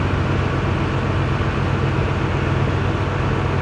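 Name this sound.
machine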